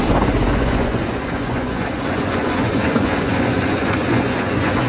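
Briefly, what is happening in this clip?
Jaw crusher running and crushing stone: a loud, continuous din of rock cracking and grinding.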